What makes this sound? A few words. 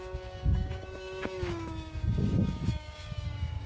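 RC airplane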